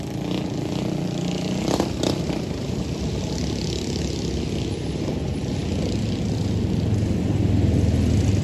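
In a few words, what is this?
mini bike engine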